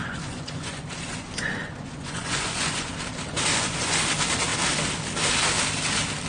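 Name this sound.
plastic wrap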